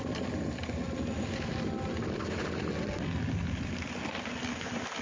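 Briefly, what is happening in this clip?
Model trains running on a diorama layout.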